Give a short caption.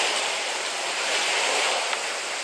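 Seaside outdoor ambience.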